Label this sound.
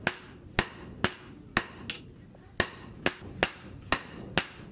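hammer on anvil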